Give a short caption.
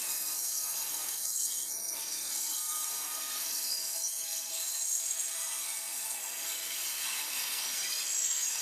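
Freight cars of a Norfolk Southern manifest train rolling steadily past: a constant hissing clatter of steel wheels on the rails.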